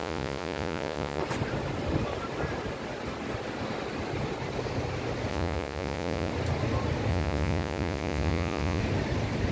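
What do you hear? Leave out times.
Beach ambience: small waves washing on the shore and wind buffeting the microphone, with faint voices of people around.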